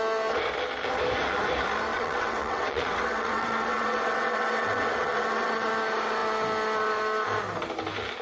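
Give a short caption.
Personal bullet-style blender running at full speed, pressed down on its base, grinding cabbage chutney ingredients into a paste: a dense, steady motor whine.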